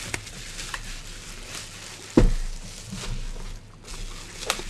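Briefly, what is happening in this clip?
Plastic bubble-wrap bag crinkling and rustling as it is pulled off a computer power supply, with four dull thumps as the heavy unit is handled on the desk.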